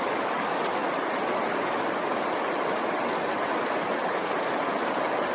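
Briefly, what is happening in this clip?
Glacial meltwater mountain stream rushing and churning over boulders: a steady, unbroken roar of white water.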